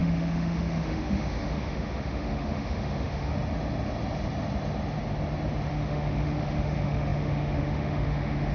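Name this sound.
outboard motor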